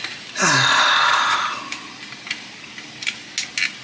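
A man's long sigh about half a second in, a breathy out-breath lasting over a second, heard while a stiff plastic model part refuses to come out. It is followed by a few faint clicks of tweezers and small plastic parts being handled.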